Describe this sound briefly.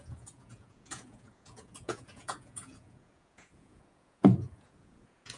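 Laptop keyboard typing.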